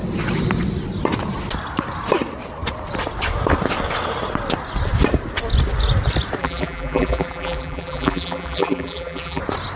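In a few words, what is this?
tennis ball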